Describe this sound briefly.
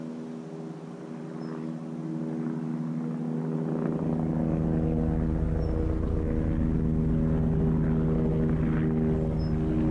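A propeller aircraft flying over.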